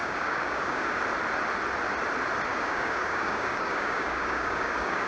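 River water rushing steadily over a shallow, rocky riffle.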